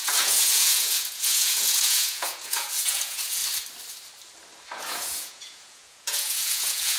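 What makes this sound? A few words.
plastic wrapping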